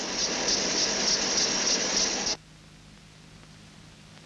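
Workshop noise of a metal-cutting machine tool running: a loud steady hiss with a quick regular ticking, about three ticks a second, that cuts off abruptly about two and a half seconds in. After that comes only a faint soundtrack hiss with a low steady hum.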